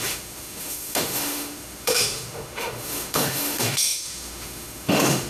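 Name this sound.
wrench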